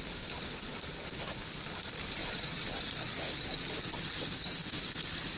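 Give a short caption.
Steady background hiss with no distinct event.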